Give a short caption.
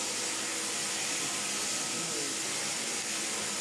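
Electric sheep-shearing handpiece, driven through an overhead down tube, running steadily as it clips the fleece off a sheep's belly: a continuous even whirring hiss.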